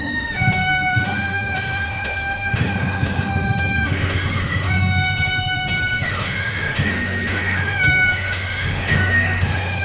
Yongfu St., 三重區, New Taipei City - Traditional temple festivals